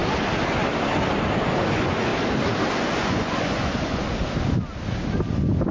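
Ocean surf breaking and washing up the sand in a steady rush, with wind buffeting the microphone in gusts over the last second or so.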